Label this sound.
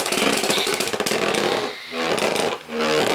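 spinning top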